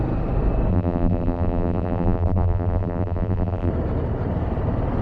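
Motorcycle running steadily on the road, its engine mixed with wind and road noise.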